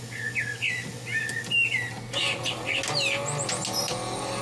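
A few short bird chirps. Then, from about two seconds in, the Panasonic NV-HS900B VCR's cassette mechanism starts whirring and clicking as it unloads the tape to eject it.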